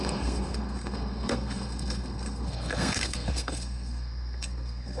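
A few light clicks and taps of a screwdriver working the screw that fastens a ring terminal to a battery terminal: one sharp click about one and a half seconds in and a short cluster around three seconds. A steady low hum runs underneath.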